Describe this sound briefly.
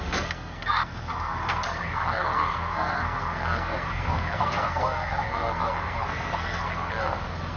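A vehicle engine running with a steady low hum.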